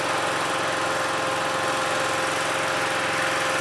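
A steady mechanical drone like an idling engine, with a constant pitched whine on top, unchanging throughout.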